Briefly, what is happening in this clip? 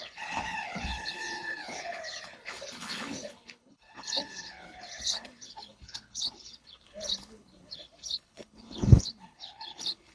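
A rooster crowing.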